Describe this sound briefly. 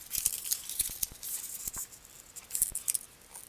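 A square sheet of paper being folded along its diagonals and creased by hand: rustling and crinkling in short, irregular bursts, with a few sharp clicks.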